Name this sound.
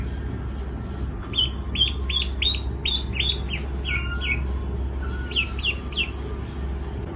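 duckling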